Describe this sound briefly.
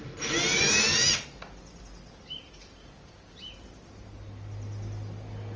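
Cordless drill motor whirring in bursts under the trigger.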